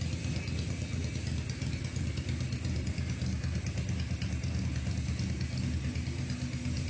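Yamaha Virago 535's air-cooled V-twin engine idling steadily.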